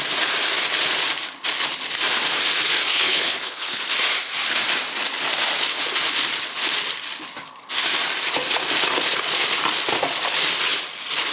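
Thin plastic shopping bags rustling and crinkling loudly as hands rummage in them and pull items out, with brief lulls about one and a half seconds in and again about seven and a half seconds in.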